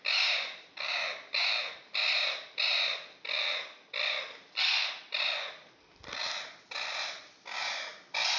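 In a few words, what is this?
parrot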